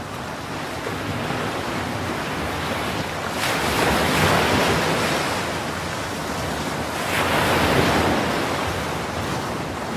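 Sea waves washing onto a sandy beach, swelling louder twice, about four seconds in and again near eight seconds.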